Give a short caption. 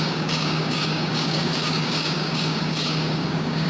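Steady low machinery hum in a hot-dip galvanizing shop.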